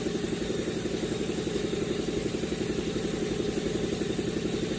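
Steady running drone of an engine or motor, with a rapid, even pulse that does not change.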